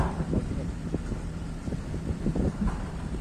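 Small pickup truck's engine running with a steady low rumble, with a few short knocks and rattles over it.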